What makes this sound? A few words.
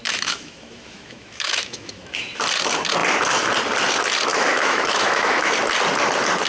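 applause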